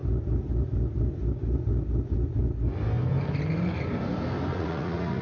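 Car engine running with a rhythmic low pulsing, then revving up about two and a half seconds in, rising in pitch and growing rougher.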